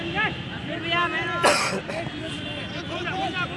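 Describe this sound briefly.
Scattered shouts and calls from football players and onlookers on an open pitch, short voices overlapping over a steady background noise.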